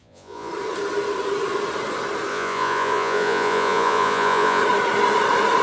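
Handheld electric air blower of the hair-dryer type, switched on with a click and spinning up over about a second into a steady whir, blowing wet acrylic paint across the panel in a Dutch pour.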